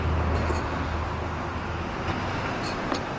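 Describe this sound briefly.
Road traffic going by: a steady wash of vehicle noise.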